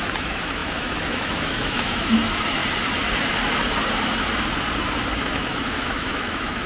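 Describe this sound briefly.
Traffic and rain on a wet city street.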